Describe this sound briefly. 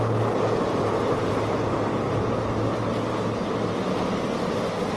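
Outboard engines of center-console boats running at speed through an inlet, a steady drone over rushing water and wake.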